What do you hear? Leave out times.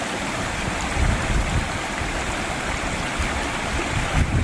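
Shallow rocky stream rushing steadily over boulders and a small cascade, with wind buffeting the microphone in irregular low gusts.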